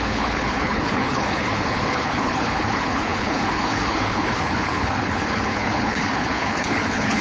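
Rotopress rotating-drum garbage truck running steadily at the kerb while bulky waste is loaded at the rear. A few short knocks of junk going in, and a brief low hum with a rise in level near the end.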